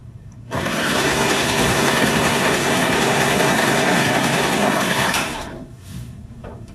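Domestic electric sewing machine starts about half a second in and stitches steadily through fabric for about four and a half seconds, then stops with a sharp click. A few faint clicks and rustles of the fabric being handled follow.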